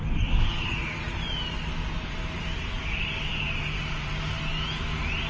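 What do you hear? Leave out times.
Road and engine noise heard inside a car at motorway speed.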